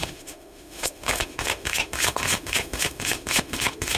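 A deck of tarot cards being shuffled by hand: a quick run of card snaps and flicks that starts about a second in.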